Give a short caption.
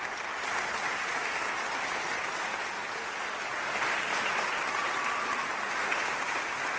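Audience applauding.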